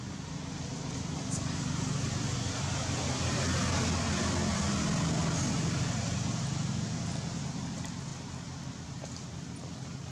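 A motor vehicle passing by: a low engine hum with road noise that grows louder to a peak around the middle and then fades.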